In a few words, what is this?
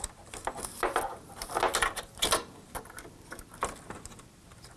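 wiring harness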